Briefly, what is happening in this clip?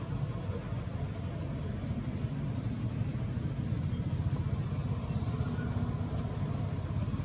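Steady low rumble of a running motor vehicle engine.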